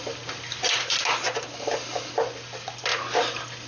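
Flat-head screwdriver prying and scraping at the plastic cover over a water heater's anode rod, giving scattered clicks and scrapes, with a faint steady low hum underneath.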